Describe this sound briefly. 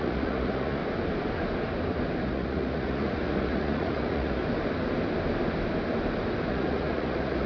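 Montreal Metro MR-73 rubber-tyred train running at steady speed through a tunnel, heard from inside the car: an even rushing noise of tyres and running gear, with a faint steady hum under it.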